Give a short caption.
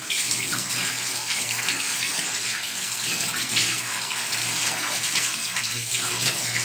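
Water running from a washbasin tap and splashing as someone washes his face with his hands.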